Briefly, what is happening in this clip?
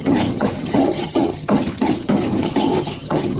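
Metal ladle scraping and clinking against a metal kadai as chana dal and urad dal are stirred while roasting in oil.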